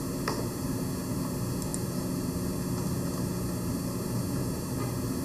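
Steady hiss and low hum of room tone on the microphone, with two faint clicks, one under half a second in and one near the end.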